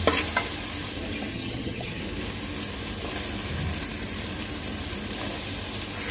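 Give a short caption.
Potato, mushroom and broccoli curry sizzling in a metal pan, with a metal spatula scraping and knocking against the pan as it is stirred.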